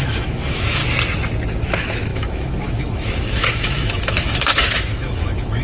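A car running, heard from inside the cabin as a steady low rumble, with a couple of short clicks midway.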